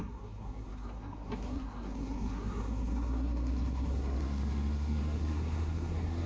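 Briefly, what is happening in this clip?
Komatsu D85EX bulldozer's six-cylinder turbodiesel working under load: a deep rumble that swells and eases as the engine is revved up and down.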